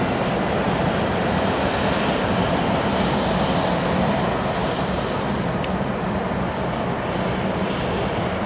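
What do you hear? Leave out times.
Twin Pratt & Whitney PW2000-series turbofans of a Boeing 757-200 at taxi power: a steady jet whine over rumbling noise.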